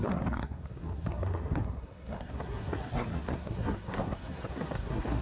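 Hurricane-force wind blowing in gusts and buffeting the microphone, a loud low rumble with irregular thumps of wind hitting the mic.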